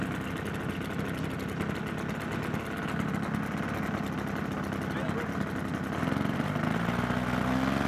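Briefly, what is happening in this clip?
Desert Aircraft DA-120 two-stroke gas engine on a large RC aerobatic plane, running with its propeller at a steady idle.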